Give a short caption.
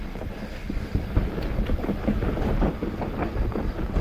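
Electric mountain bike (Specialized Turbo Levo) ridden fast down a dirt trail: tyres rumbling over the ground with a constant clatter of chain and frame rattling over bumps, and wind on the microphone.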